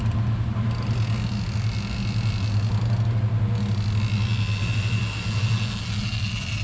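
Twin Mercury outboard motors running under way, a steady low drone over the rush of wake and water. A high steady whine joins about half a second in and grows stronger about three and a half seconds in.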